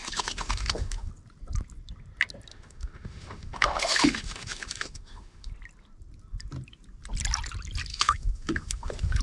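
Lake water splashing and sloshing around a hand and a bass held in the water beside a kayak, in several bursts, the last and strongest as the fish kicks free. The sound cuts off suddenly near the end.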